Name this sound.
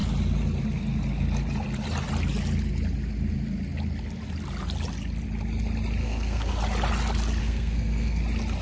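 lapping waves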